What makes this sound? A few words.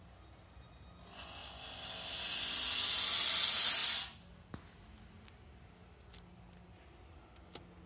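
fog machine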